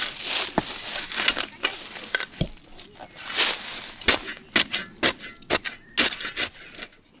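A steel shovel digging into grassy turf: a series of sharp crunches and tearing as the blade cuts through root-bound soil and lifts a clod. The sounds stop about six and a half seconds in.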